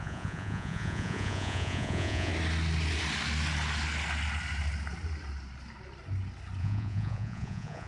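A minibus driving past close by on a snowy, slushy road: its engine hum and the hiss of its tyres through the slush swell to a peak about two and a half to three and a half seconds in, then fade away.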